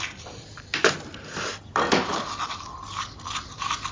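Teeth being brushed with a manual toothbrush, scrubbing in uneven strokes.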